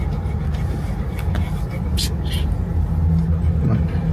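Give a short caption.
A car's steady low hum of engine and tyre noise, heard from inside the cabin while driving.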